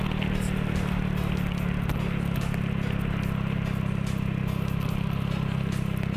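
Honda scooter engine running steadily at cruising speed, with road and wind noise, heard from on board while riding. The engine's note shifts slightly about two seconds in.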